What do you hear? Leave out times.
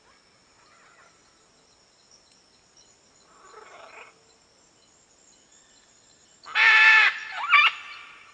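Red macaw (arara-vermelha) giving loud, harsh squawking calls.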